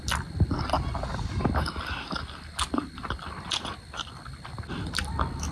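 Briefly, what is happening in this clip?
Close-up chewing of a mouthful of spicy ramen noodles, with wet mouth clicks and smacks at irregular intervals. A few louder sharp clicks come late on.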